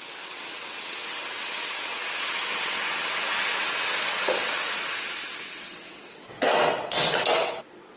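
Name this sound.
frying food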